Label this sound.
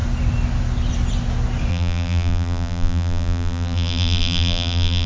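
bird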